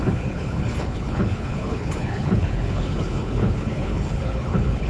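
Steady rumble of a moving vehicle, with scattered short knocks and rattles.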